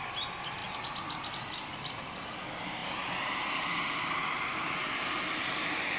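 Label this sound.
traffic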